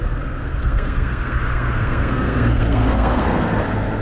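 A car passing on the road, its engine and tyre noise swelling to a peak about three seconds in and then fading.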